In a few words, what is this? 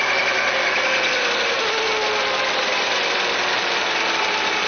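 soundtrack drone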